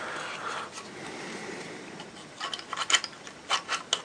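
Plastic casing and latch parts of an emptied 12 V Bosch drill battery pack being handled and fitted back together: faint rubbing for the first second or so, then a handful of light clicks near the end.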